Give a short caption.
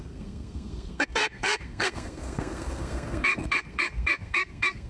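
Mallard duck call blown by a hunter to work passing mallards.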